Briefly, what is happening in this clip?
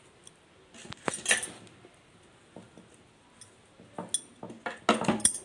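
Steel spoon stirring chopped raw mango and spice powder in a stainless steel bowl: irregular scrapes and clinks of metal against the bowl's side, a few sharper strikes standing out.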